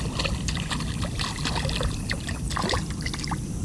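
Small sunfish splashing at the water's surface as it is reeled in on light spinning tackle: a run of quick, irregular splashes and drips.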